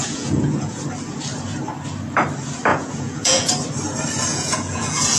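A slotted spoon clinking against a steel saucepan and a glass bowl while boiled mango slices are lifted out of the water. There are four sharp knocks about two and a half to three and a half seconds in, the loudest near the end of them, over a steady low hum.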